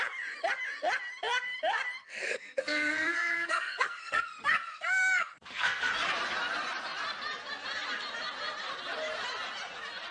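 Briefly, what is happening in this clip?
Loud laughter.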